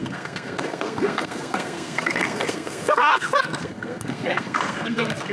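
Small hard wheels rolling on concrete, with scattered clacks and knocks of scooter and skateboard decks hitting the surface. A voice is heard briefly about halfway through.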